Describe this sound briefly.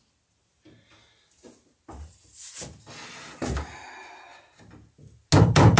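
Ball peen hammer striking a rivet through the wooden plank laps of a dory hull, riveting the sheer strakes: a quick group of about six blows.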